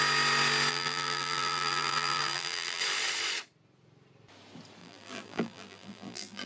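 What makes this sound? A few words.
jigsaw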